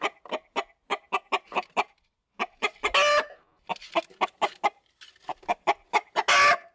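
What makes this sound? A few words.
rooster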